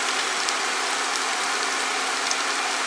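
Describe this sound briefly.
Ground chuck sizzling steadily in a frying pan on an induction cooktop, a continuous frying hiss with a few faint crackles and a faint steady hum underneath.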